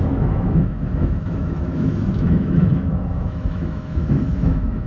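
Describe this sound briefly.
Electric commuter train of the Keio Zoo Line running, heard from inside the rear cab: a steady low rumble with repeated clicks of the wheels over the rail joints.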